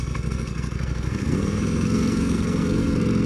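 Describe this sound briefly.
Ducati Panigale V4R's 998 cc V4 engine running under way.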